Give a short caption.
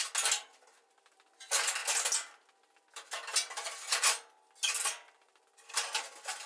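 Stamped steel floor pan clanking and scraping against a 1967 Mustang coupe's body shell as it is forced into place, in irregular clattering bursts with short pauses. The sound is sped up and turned down.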